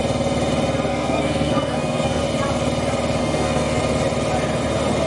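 CNC metal-spinning lathe running, its forming roller pressed against a spinning 3 mm aluminium sleeve during the final planishing pass. It makes a steady mechanical hum with several constant tones that holds even throughout.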